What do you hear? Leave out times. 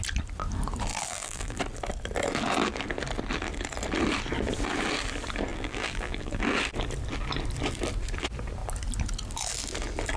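A person biting into and chewing crispy breaded fried fish and shrimp: a run of crunchy bites with chewing between them.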